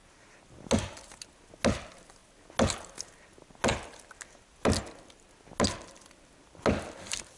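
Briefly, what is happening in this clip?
Hand-forged Toporsib 'Burunduk' axe chopping into a felled tree trunk, bucking it through.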